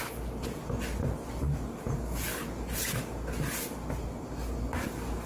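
A spatula stirring and scraping dry flour and baking powder around a plastic mixing bowl: repeated soft swishes with a few light knocks against the bowl.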